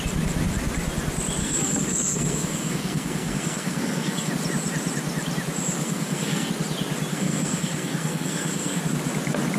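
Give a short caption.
Fishing reel being cranked as a topwater frog lure is retrieved: a fast, low rattle of ticks.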